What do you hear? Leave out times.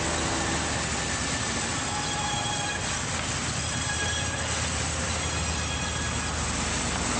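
Large vertical band saws running in a sawmill, a blade cutting through timber: a steady high-pitched hiss over continuous machinery noise, with faint whining tones that come and go.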